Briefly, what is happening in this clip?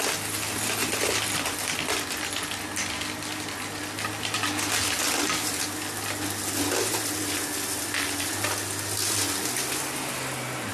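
Upright vacuum cleaner running over a thick shag rug: a steady motor hum that shifts pitch a little now and then, under constant sharp crackling and clicking as crunchy debris hidden in the pile is sucked up.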